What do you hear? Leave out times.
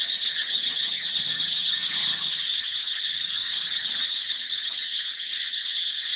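A steady, high-pitched chorus of insects chirring without a break.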